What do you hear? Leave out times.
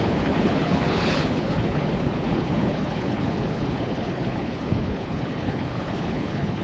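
Onboard running noise of a Mitsubishi Nativa diesel 4x4 driving a dirt rally stage: a steady rumble of engine and tyres, with wind on the microphone.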